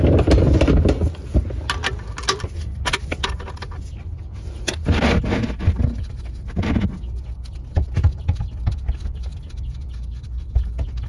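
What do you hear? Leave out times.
Gloved hands working the oil drain plug out of a car engine's oil pan: scattered sharp metallic clicks and scrapes.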